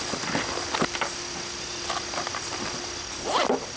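Gear being packed into a fabric stuff sack and its top handled: soft nylon rustling with a few light taps, and a louder short rustle near the end. A steady chirring of insects runs underneath.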